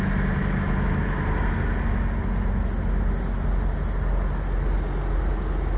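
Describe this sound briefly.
Diesel engines of parked semi trucks idling.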